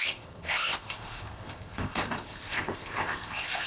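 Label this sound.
brush scrubbing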